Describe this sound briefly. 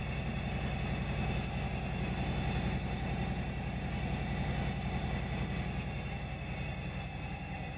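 Railway ultrasonic seamer running steadily as it travels along its chain-and-sprocket-driven beam, seaming overlapped fabric backing under the horn: a continuous machine hum with several steady high whining tones above it.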